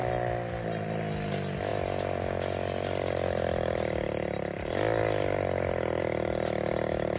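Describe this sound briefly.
Vehicle engine pulling under load.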